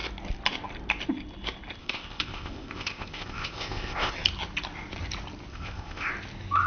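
Mukbang eating sounds: fingers mixing rice and chicken curry on steel plates, with chewing and lip smacking, heard as a run of small clicks and smacks. Near the end a short high-pitched tone rises briefly.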